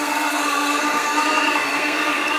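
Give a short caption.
Electric radio-controlled tracked snowcat's motor and track drive whining steadily, growing louder as it approaches.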